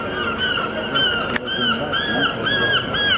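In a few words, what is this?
gull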